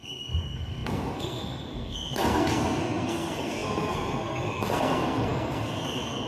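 A badminton rally in a large indoor hall: sharp racket strikes on the shuttlecock, about a second, two and four and a half seconds in, amid short high squeaks of court shoes on the floor and the scuffle of footwork.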